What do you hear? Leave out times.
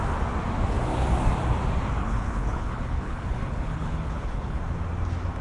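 Downtown street traffic.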